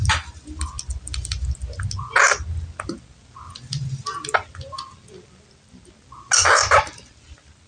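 Flying squirrel feeding, with faint chewing clicks and two louder harsh hiss-like calls: a short one about two and a half seconds in and a longer stuttering one about a second before the end.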